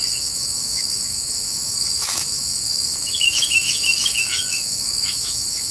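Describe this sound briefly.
Steady high-pitched chorus of chirping insects.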